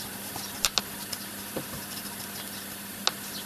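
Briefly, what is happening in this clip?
Scattered sharp clicks and taps, a dozen or so at uneven intervals.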